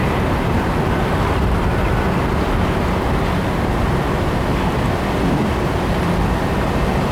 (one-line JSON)
{"title": "新湖漁港, Jinhu Township - In the fishing port", "date": "2014-11-03 16:09:00", "description": "Birds singing, In the fishing port, Aircraft flying through\nZoom H2n MS+XY", "latitude": "24.43", "longitude": "118.41", "altitude": "8", "timezone": "Asia/Taipei"}